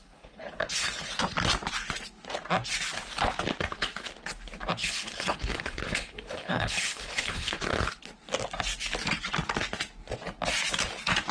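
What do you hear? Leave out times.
Pages of a large art book with glossy paper being flipped one after another by hand: repeated, irregular paper swishes and rustles with short pauses between turns.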